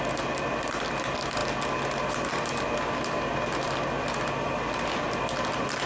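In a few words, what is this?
plastic sheet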